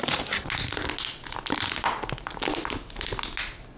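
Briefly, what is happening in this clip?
Crinkling and rustling of a foil vacuum pack being handled and cut open with scissors, in several loud bursts.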